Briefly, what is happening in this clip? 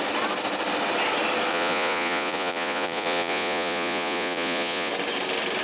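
High, rapid chittering calls in three short bursts from the flock of small animals flying overhead, which the uploader takes for bats, over a steady outdoor hum.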